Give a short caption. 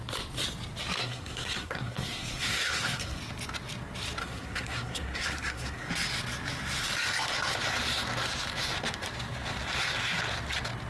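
Paper packaging being handled: rustling and crinkling with small taps and clicks as a bookmark charm is pulled from its paper card and a notebook is opened.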